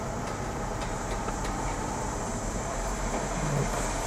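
Heavy diesel machinery running steadily: a tracked excavator loading dump trucks with soil, with a few faint knocks early on and a brief rise in engine pitch near the end.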